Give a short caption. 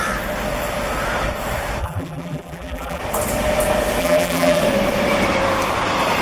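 Passenger express hauled by a WAP-7 electric locomotive passing through a station at speed: a steady rumble of wheels on rail.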